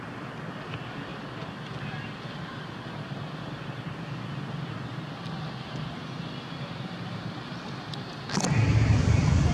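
Steady outdoor background hiss. About a second before the end it jumps suddenly to a much louder rushing noise with a deep rumble.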